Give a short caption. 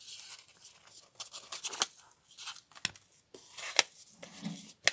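A flat paintbrush brushing clear glue onto comic-book paper strips, with irregular scratchy strokes and small taps and rustles of the paper.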